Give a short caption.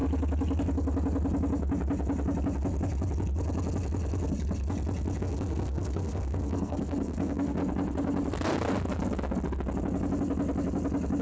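Suzuki GS500E's air-cooled parallel-twin engine running through a dual exhaust and idling steadily.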